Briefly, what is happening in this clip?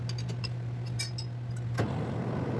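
Metal lathe running with a steady motor hum while a thread is cut, 8 threads per inch, on a 1-inch round bar for a stud bolt.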